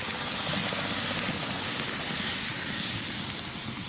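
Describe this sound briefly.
N-gauge model electric trains running on the rails, a high hissing rattle of wheels and motors.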